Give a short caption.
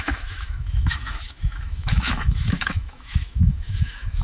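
Knife cutting through a watermelon and fruit being handled: faint, irregular crunches and knocks.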